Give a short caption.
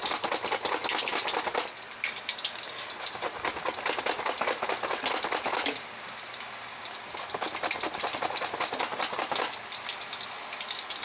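Green plantain being sliced on a hand mandoline straight into a pot of hot oil.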